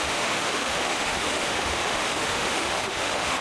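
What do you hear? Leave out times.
Steady rain falling in rainforest, an even hiss with a few faint drop ticks.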